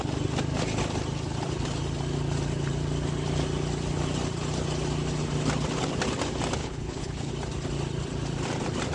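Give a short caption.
Motorcycle engine running while being ridden, its revs rising and falling.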